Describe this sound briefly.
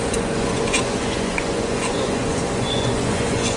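Light, scattered clicks and taps of small plastic model-kit parts being handled and set down on a cutting mat, over a steady faint hum.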